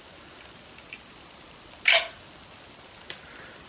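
A single sharp click of Lego plastic parts about two seconds in as the brick-built MP5 replica is handled, followed by a faint tick; otherwise quiet room tone.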